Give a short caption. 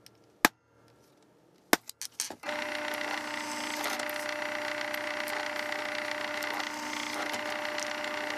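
Workshop tool sounds: a few sharp clicks.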